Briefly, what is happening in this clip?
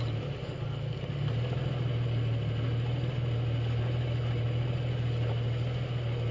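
Jeep Cherokee XJ's engine running steadily as it crawls off-road, heard from under the chassis beside the front axle.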